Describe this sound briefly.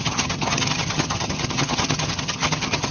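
Philippine peso banknotes riffled and flicked through by hand while counted, a rapid crackle of bills snapping past the fingers.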